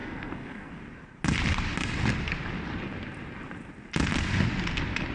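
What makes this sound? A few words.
fireworks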